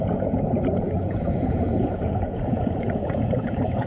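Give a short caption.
Underwater sound of scuba divers breathing through their regulators: exhaled bubbles rush and gurgle past the camera over a constant low rumble of water.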